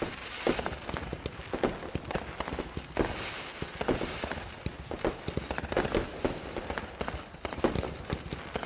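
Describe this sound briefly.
Fireworks going off: many bangs and crackles in quick succession.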